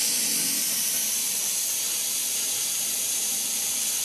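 Amtrol WX-250 well pressure tank draining out, a steady hiss.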